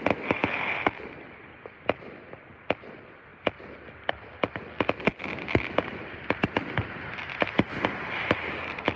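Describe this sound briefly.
Fireworks display.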